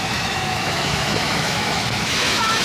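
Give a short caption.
Outdoor city ambience: a steady hum of distant traffic.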